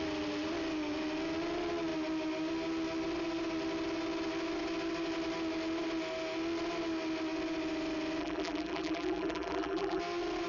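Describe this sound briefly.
Racing quadcopter's brushless motors and propellers, heard close up from the action camera mounted on the frame.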